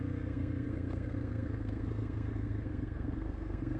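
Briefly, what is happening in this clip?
Single-cylinder four-stroke 250 cc trail motorcycle engine running steadily under way on a dirt trail.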